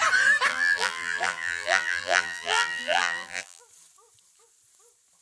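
Loud, rhythmic laughter in a run of 'ha-ha-ha' pulses, about two a second, that cuts off abruptly about three and a half seconds in. Faint short chirps follow.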